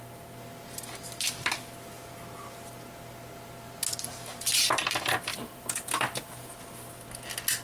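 Scissors snipping ribbon several times in quick succession, with small handling clicks and knocks before it. Near the end comes one sharp click of a long-nosed butane lighter being lit to heat-seal the cut ribbon ends.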